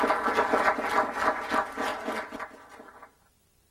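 Audience applauding at the end of a talk, fading out over the last second or so.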